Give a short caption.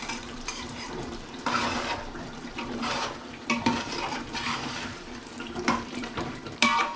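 A metal ladle clinks and scrapes against a bowl and a large metal cooking pot as tomato purée is scraped in and stirred into the cooking chicken masala. The clinks come often and irregularly, over a steady low hum.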